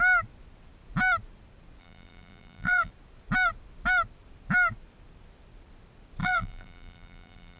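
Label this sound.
honk, shotgun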